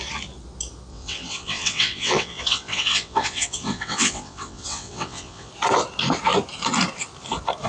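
Gloved hands handling and repositioning plastic dolls: irregular clicks, taps and short rustles as the plastic bodies and limbs are moved, with one louder knock about six seconds in.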